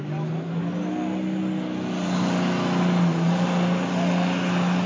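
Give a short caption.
A competition pulling tractor's engine at full throttle, dragging the weight sled down the track.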